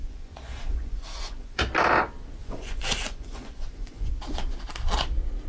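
Motherboard packaging being handled: irregular rustling, scraping and sharp clicks of the foam tray and plastic, the loudest a short rasping scrape about two seconds in.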